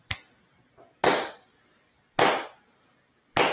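Slow hand clapping: four claps a little over a second apart, the first one softer, each with a short ringing tail.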